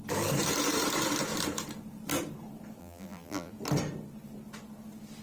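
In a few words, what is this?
sewing machine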